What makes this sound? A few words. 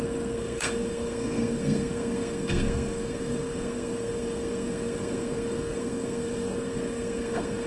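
handling noise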